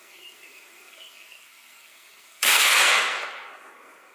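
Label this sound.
gunshot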